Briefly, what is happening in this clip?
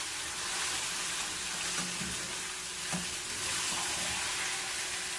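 Raw beef pieces sizzling in hot oil with fried onions in a frying pan, a steady hiss as the meat hits the oil, while it is stirred, with a few sharp clicks of the utensil against the pan.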